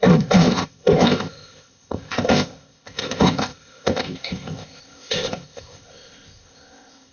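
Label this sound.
scraping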